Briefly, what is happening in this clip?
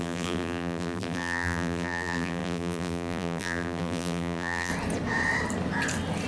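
Eating by hand from a steel plate: fingers mixing and squishing rice with mashed hilsa fish, with chewing and small clicks throughout. In the background a bird calls in short notes, often two at a time, again and again.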